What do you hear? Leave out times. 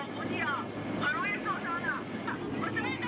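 A voice calling out jump instructions and encouragement, heard over the steady drone of a transport aircraft's cabin in flight.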